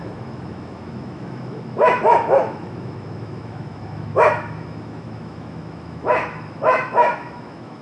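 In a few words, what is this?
dog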